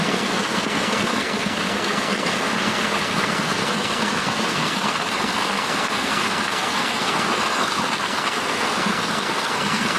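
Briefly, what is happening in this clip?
Small stream cascading over rocks, a steady rush of water.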